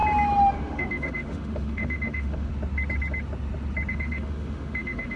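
A siren winding down, its pitch falling and fading out about half a second in, while a car's warning chime repeats a quick run of four beeps about once a second over a steady low rumble.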